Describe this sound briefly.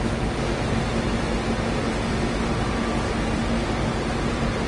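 Work truck engine running steadily at constant speed, a continuous low drone with a steady hum; this is the sort of engine that powers the hydraulic booms of a bucket truck or crane.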